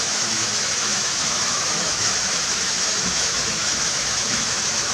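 Steady rushing and splashing of water pouring into a pool from a spout.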